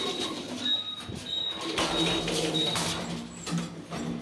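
Metal collapsible grille gate being slid along its track: a few short, high squeaks, then a rolling, scraping rumble for a couple of seconds.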